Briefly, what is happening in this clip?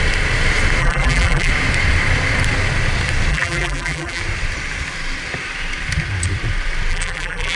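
Kymco Like 125 scooter riding on a rainy city road: steady rumble of the running scooter and traffic with hiss from the wet road.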